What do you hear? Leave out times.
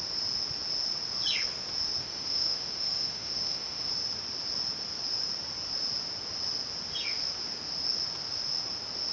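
Steady, high-pitched chorus of insects, unbroken throughout.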